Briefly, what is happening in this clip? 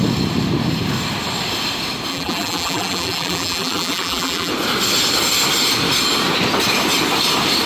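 New York City subway trains of R62 cars passing close by in an open cut.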